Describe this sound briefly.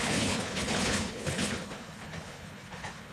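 Stadler Flirt electric multiple-unit trains passing close by: a rumble that builds as one approaches.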